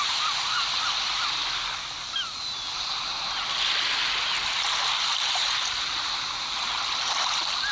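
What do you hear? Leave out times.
Surf of waves breaking.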